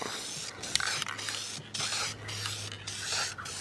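Aerosol can of black Nightshade lens tint spraying in short repeated hissing bursts, about two a second, as the paint is laid over a plastic taillight garnish in quick passes.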